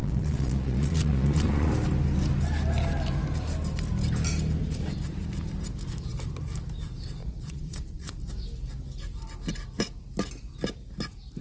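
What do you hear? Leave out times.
Kitchen knife scraping scales off a fish on a wooden chopping block, scratchy and irregular over a low background hum.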